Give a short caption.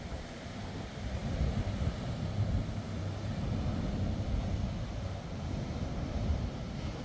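Ocean surf breaking and washing ashore.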